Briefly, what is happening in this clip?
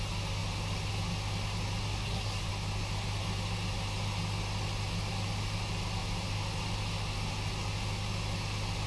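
Cessna 172's piston engine and propeller droning steadily in cruise, heard inside the cockpit.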